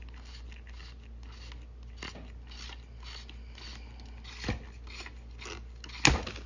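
Light clicks and knocks of metal and plastic parts as a pressure washer extension wand is unscrewed and pulled off the spray gun, with one sharper click near the end.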